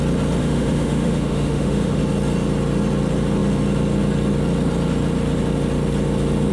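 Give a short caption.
Norwood LumberPro HD36 portable bandsaw mill running steadily under load as its blade saws through a large gum log.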